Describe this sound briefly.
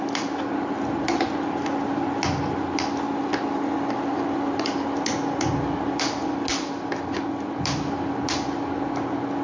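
Steel spoon pressing and mashing soft cooked papaya pieces in a nonstick pan, with irregular clicks of the spoon against the pan. The pieces are cooked soft enough to mash under the spoon. A steady hum runs underneath.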